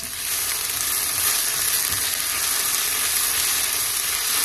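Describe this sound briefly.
Julienned potatoes and green pepper strips sizzling in a frying pan as they are stir-fried with a spatula.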